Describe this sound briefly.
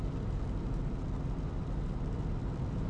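Steady drone of a truck's engine and tyres at highway speed, heard from inside the cab: a constant low rumble with a faint hum on top and no changes.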